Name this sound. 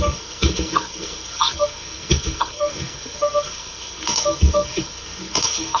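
computer mouse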